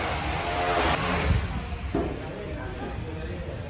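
An indistinct voice in the first second and a half over a steady low background rumble, which then carries on alone, somewhat quieter.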